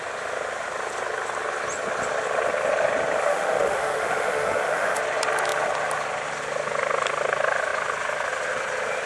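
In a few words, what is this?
siren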